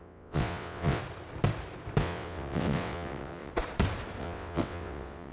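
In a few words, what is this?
fireworks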